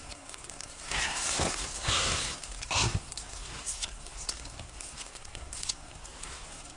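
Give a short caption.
Irregular crackling and rustling of dry twigs and pine-needle litter.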